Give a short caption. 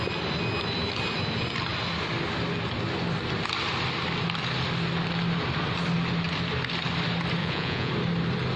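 Steady ambience of a large indoor ice rink during a hockey game.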